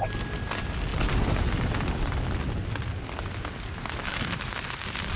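Rain and wind-blown sand pattering irregularly on a tent's fabric, with a low rumble of wind gusting against the tent.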